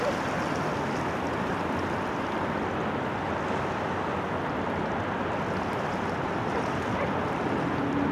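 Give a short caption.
Steady rushing noise of wind and water along the shoreline.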